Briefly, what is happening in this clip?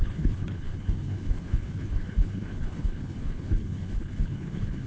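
A low, steady rumble with uneven low thumping underneath.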